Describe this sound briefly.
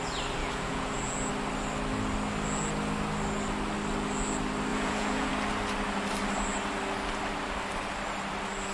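Low droning soundtrack.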